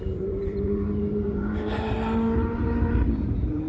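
A steady motor hum over a low rumble, its pitch creeping slightly upward before part of it falls away near the end.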